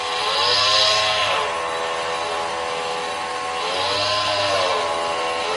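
An engine running, its pitch rising and falling again three times, about every three seconds, as if revved up and eased off.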